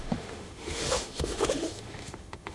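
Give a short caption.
Scattered clicks and rustling of close handling noise while a freshly landed snakehead is held.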